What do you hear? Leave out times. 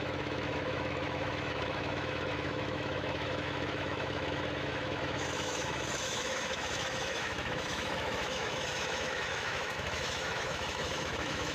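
Engine-driven homemade circular sawmill running and ripping a mahogany log lengthwise.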